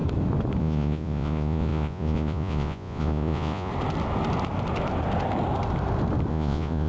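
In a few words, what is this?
wind noise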